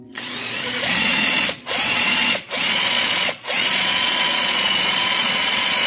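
Cordless drill boring into a wooden plank with a multi-purpose bit: the motor spins up with a rising whine about half a second in, stops and restarts three times in quick succession, then runs steadily, cutting very smoothly.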